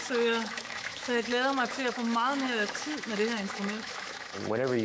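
Steady splashing and pouring of hydraulophone water jets under a woman's speech, cutting off near the end, where a man's voice begins.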